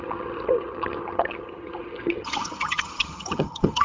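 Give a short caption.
Water dripping and trickling off a largemouth bass and wet hands as the fish is lifted out of the river.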